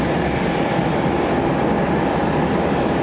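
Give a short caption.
Airliner jet engines at idle and taxi power, from a Boeing 757 and a Boeing 767: a steady rush of noise with a steady whine.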